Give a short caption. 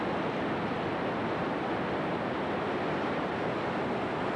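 Ocean surf breaking and washing on a rocky beach, a steady loud rush mixed with wind on the microphone.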